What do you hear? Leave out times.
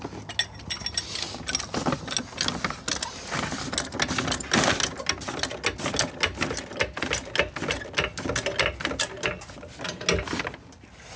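Hydraulic trolley jack being pumped by its handle, the pump and lifting arm clicking and rattling stroke after stroke.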